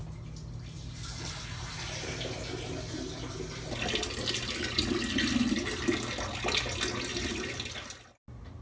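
A stream of urine splashing into a toilet bowl, growing louder about three and a half seconds in and cutting off abruptly near the end.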